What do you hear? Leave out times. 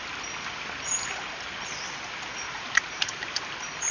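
Outdoor ambience.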